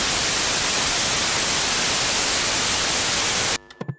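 Television static: a steady, loud hiss of white noise that cuts off suddenly near the end as the old tube TV switches off, followed by a couple of faint blips.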